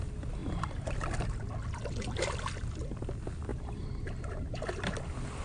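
Water splashing and trickling, with scattered clicks and knocks of handling in a kayak, as a flathead catfish is let back into the river.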